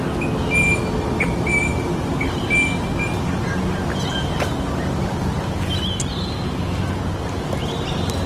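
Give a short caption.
Small birds chirping in short high notes, repeated on and off, over a steady low background rumble. Footsteps on a dirt path and a few sharp clicks stand out as the loudest moments.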